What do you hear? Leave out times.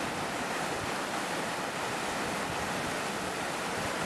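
Fast mountain river rushing over rocks in whitewater rapids.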